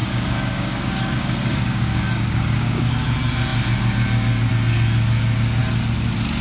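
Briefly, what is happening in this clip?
A motor engine running steadily nearby.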